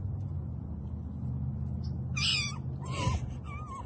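A cat meowing twice in short calls, over a low steady hum.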